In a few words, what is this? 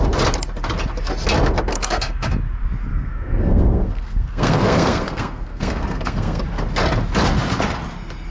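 truck tailgate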